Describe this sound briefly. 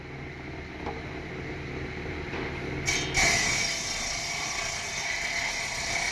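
Table circular saw cutting pallet boards.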